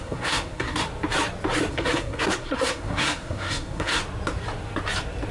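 A utensil scraping the last batter out of a container: short repeated scraping strokes, about two to three a second.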